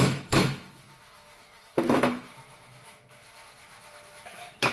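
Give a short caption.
Hammer blows on a steel tube set over a splined shaft clamped in a bench vise.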